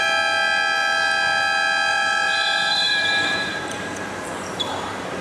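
Basketball scoreboard buzzer sounding one long, steady blare of several tones at once, cutting off about three and a half seconds in. A couple of faint knocks follow near the end.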